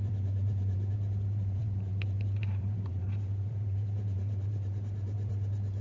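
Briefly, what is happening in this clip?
Faber-Castell Polychromos coloured pencil scratching across smooth hot-press watercolour paper in short flicking strokes.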